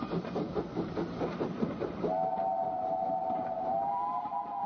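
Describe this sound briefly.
LBSC A1 Terrier tank engine No. 72 Fenchurch pulling away with a train.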